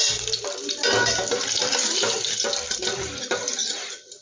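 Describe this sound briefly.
Hot tempering oil sizzling and spluttering in a steel pot as chopped greens hit it, with a steel ladle knocking and stirring.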